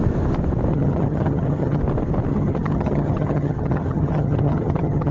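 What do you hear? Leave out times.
Steady wind rush over the microphone with the road and engine noise of a moving vehicle.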